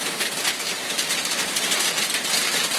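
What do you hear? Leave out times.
A hailstorm with heavy rain pelting down: a dense, steady hiss full of small, sharp hits.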